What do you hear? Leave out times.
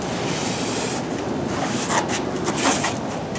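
A hand brush sweeping thick dust and debris off a car's hood and front bodywork in irregular scraping strokes, some quick pairs and some single sweeps.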